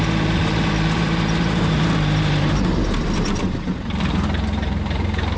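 Three-cylinder Yanmar diesel engine of a rubber-tracked dumper running steadily. About two and a half to three and a half seconds in, its note changes to a lower, different steady sound.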